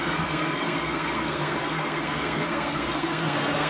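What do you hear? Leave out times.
Handheld gas blowtorch burning steadily with a constant roar, heating a two-stroke piston to loosen rings stuck by carbon.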